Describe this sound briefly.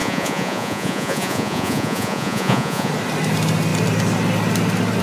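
Bus ride noise from inside a moving school bus: engine and road noise with indistinct chatter of other passengers.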